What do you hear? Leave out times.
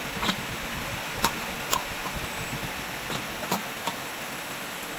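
Light knocks and clicks from a driveshaft clamped in a bench vise being handled.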